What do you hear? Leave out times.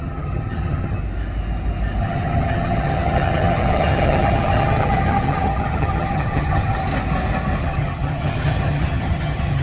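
Union Pacific freight train passing close by.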